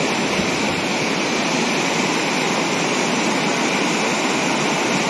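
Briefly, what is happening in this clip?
Floodwater of a river swollen by a heavy storm, rushing and churning over rocks in a steady roar.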